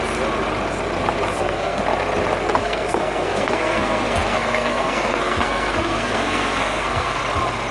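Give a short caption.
Lada VAZ-2107 car engine running at low speed as the car moves slowly over gravel, with scattered light clicks.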